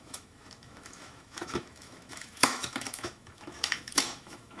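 A knife slitting the packing tape along a cardboard shipping box: scraping and crackling with a few sharp snaps of tape and cardboard, the loudest about two and a half seconds in.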